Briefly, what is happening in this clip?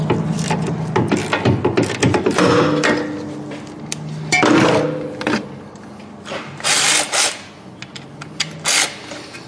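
Ratchet clicking and metal knocks on the rear brake caliper bolts.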